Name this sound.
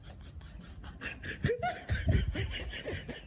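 laughter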